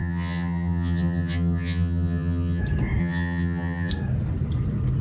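A rooster crowing twice, each crow a long held call of about a second and a half, over a steady low rumble.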